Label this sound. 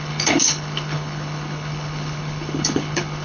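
cocktail shaker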